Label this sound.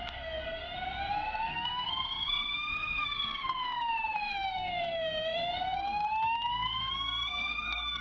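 fire engine siren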